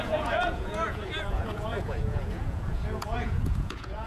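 Voices of players and spectators calling and chattering over a low wind rumble on the microphone; near the end a single sharp crack of a baseball bat striking the pitch.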